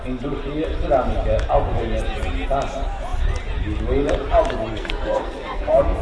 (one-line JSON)
{"title": "1.Albergaria dos Doze, Leiria, Portugal. After the concert (by A.Mainenti)", "latitude": "39.91", "longitude": "-8.63", "altitude": "77", "timezone": "Europe/Berlin"}